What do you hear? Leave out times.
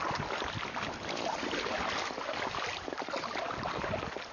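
Kayak paddle strokes in lake water.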